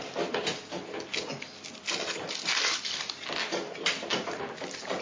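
A person biting and chewing lahmacun, a thin Turkish flatbread pizza: irregular crunching, tearing and wet mouth noises, with one louder noisy burst about halfway through.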